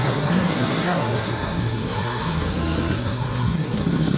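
Single-cylinder motorcycle engine idling steadily, with its low hum shifting a little in pitch and strength about halfway through and swelling near the end.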